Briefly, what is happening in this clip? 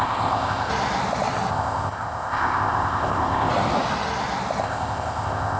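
Interstate highway traffic, with vehicles rushing past.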